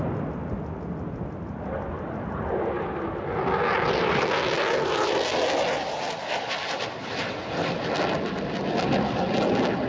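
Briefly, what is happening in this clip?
Jet roar of US Air Force Thunderbirds F-16 fighter jets flying over.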